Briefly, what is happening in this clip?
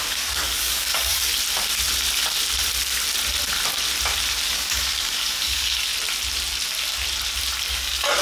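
Marinated tilapia frying in oil with onions and green peppers, a steady sizzle, with a slotted metal spatula clicking and scraping against the frying pan now and then.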